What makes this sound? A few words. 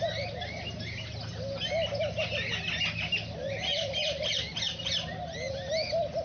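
birds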